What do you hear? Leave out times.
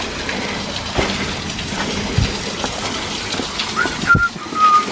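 Steady splashing hiss of a small waterfall's trickle among rocks, with scattered footsteps and scrapes of a hiker scrambling over sandstone.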